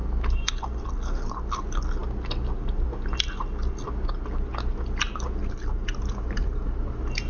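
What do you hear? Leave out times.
Close-miked chewing and biting of raw arctic surf clam sashimi: a continuous run of wet, crisp clicks and crackles from the firm clam flesh, over a steady low hum.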